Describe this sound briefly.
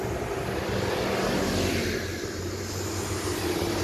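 Farm tractors driving past one after another. Their diesel engines swell and fade several times as each one nears and passes.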